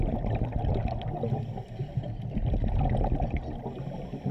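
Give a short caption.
Scuba diver's regulator exhaust bubbles, heard underwater.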